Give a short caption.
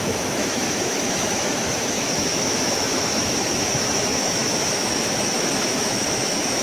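Fast, rain-swollen river rushing past the bank: a steady, even wash of water noise, with a thin steady high-pitched tone above it.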